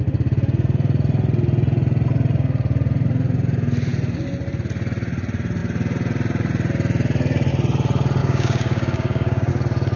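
An engine running steadily at a constant speed, a low pulsing drone that swells slightly and eases off again.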